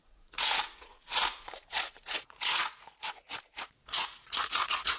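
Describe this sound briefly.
Close-up crunching of Takis rolled tortilla chips soaked in hot sauce.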